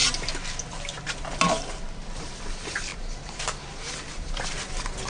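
Food being served by hand: scattered clicks and taps of a spoon against bowls and pots, with the rustle of a stiff banana leaf being handled and folded, over a steady low hum.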